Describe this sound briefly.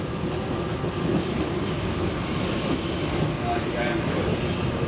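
Kawasaki R110A subway train running on its route, heard from the front car.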